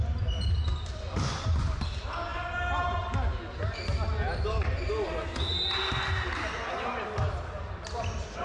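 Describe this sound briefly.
Volleyballs being struck and bouncing during warm-up passing: irregular sharp slaps of hands and forearms on the ball and balls hitting the wooden hall floor, with several players' voices talking in the background.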